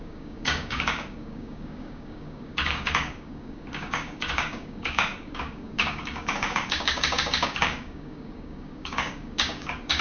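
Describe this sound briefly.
Typing on a computer keyboard.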